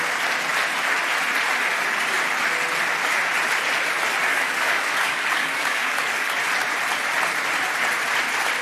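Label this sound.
applause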